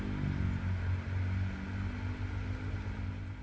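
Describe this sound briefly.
Hitachi ZX200 hydraulic excavator's diesel engine running.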